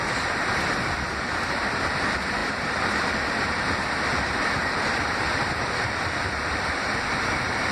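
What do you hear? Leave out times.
R68A subway car running along the track: a steady rushing noise of wheels on rails and running gear.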